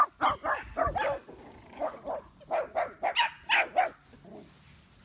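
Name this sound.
dog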